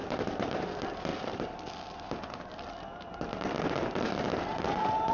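Fireworks crackling: a rapid run of sharp pops and cracks that grows denser and louder a little past halfway.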